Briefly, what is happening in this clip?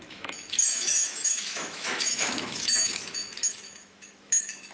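Hütter freight elevator door being worked.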